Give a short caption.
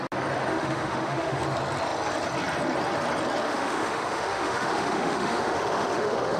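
Bachmann OO-gauge model train, a GWR City class locomotive hauling WW1 ambulance train coaches, running on the track.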